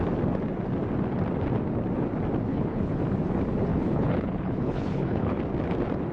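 Wind buffeting the camera microphone on a boat at sea: a steady, loud, low rumble with the wash of choppy water beneath it.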